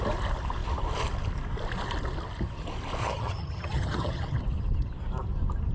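A Canada goose taking off from the river just ahead of a kayak's bow, its wings slapping the water in a burst of splashing at the start, over a steady low wind rumble on the microphone.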